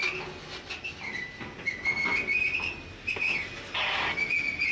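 Freight train boxcars rolling past close by: a steady low rumble, wheels squealing in a wavering high tone, and sharp clacks and knocks as the wheels pass over the track, the loudest about four seconds in.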